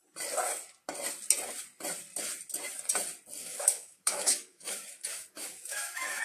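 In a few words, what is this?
spoon stirring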